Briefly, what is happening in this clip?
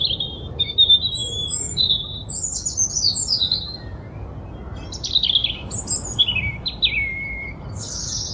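Birdsong: short phrases of quick chirps and trills, starting and stopping with pauses between them, over a faint steady low background noise.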